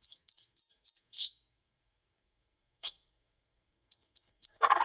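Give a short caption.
Animal calls.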